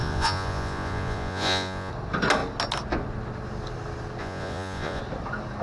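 Boom tow truck's engine idling steadily, with several sharp metal knocks from gear being handled, the loudest a clank about two and a half seconds in.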